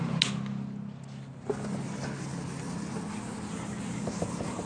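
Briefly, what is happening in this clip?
Whiteboard being wiped clean with a hand-held duster.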